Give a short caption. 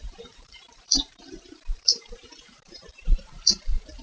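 Computer mouse clicking.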